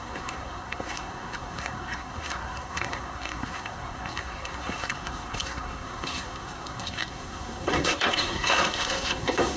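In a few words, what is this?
car engine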